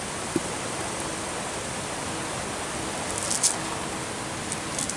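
Steady outdoor hiss, with a sharp click about half a second in and a few brief, light crackles later on.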